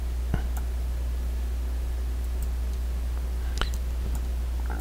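A few sharp computer mouse clicks, one about half a second in and more near four and five seconds, over a steady low hum.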